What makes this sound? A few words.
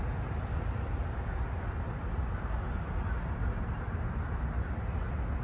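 ambient noise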